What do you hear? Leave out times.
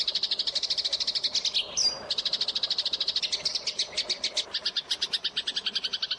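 Eurasian tree sparrows giving rapid, harsh chattering calls, the agitated calls of sparrows fighting, in long runs broken by two short pauses. A faint sound of water lies beneath.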